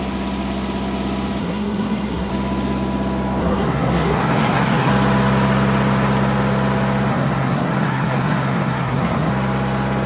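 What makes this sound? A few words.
stump grinder engine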